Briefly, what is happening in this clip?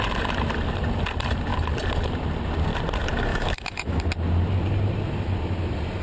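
Steady rushing wind and road rumble on a handlebar-mounted camera as a bicycle is ridden along a paved street, with frequent short rattles and knocks from the bike over bumps. A motor vehicle's low hum rises and fades at times, as traffic passes.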